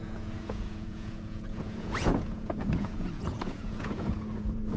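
A long sail batten being drawn out of its pocket in the mainsail, with one loud scraping rasp about two seconds in and light clicks and rustling of the sailcloth around it.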